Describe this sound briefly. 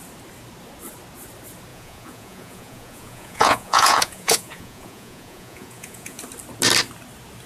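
Short, sharp clicks and taps from handling a pencil and paper on a desk, with quiet between them.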